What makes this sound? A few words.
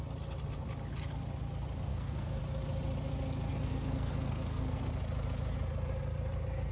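tractor engine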